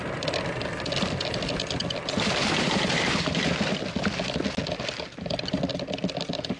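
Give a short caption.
Bicycle on the move, heard on a low-mounted camera: tyres over rough pavement with dense rattling and clicking, and wind on the microphone.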